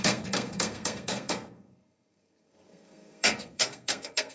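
A hammer striking sheet steel in a quick run of sharp, briefly ringing blows, about six a second, starting about three and a half seconds in. Before that comes a dense crackling clatter of metal clicks lasting about a second and a half, then a short pause.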